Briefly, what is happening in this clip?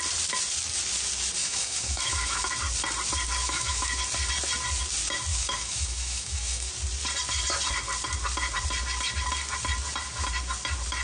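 Spatula stirring and scraping egg fried rice around a hot nonstick frying pan, the rice sizzling.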